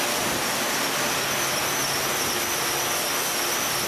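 Steady, loud machinery noise of a plastic film and bag factory: an even rushing hiss with a thin, high, steady whine over it and a faint low hum.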